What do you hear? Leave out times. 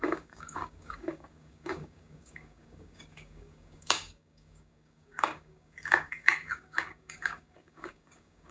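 Close-miked mouth sounds of biting and chewing soft, sauce-coated food: irregular wet smacks and clicks. A low steady hum runs underneath.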